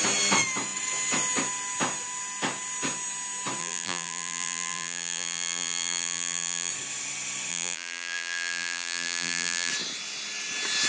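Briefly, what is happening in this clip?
Workshop handling noise.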